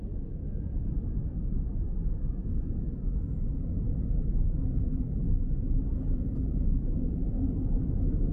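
Seoul subway train running: a steady low rumble that grows a little louder from about halfway through, with a faint hum joining it in the second half.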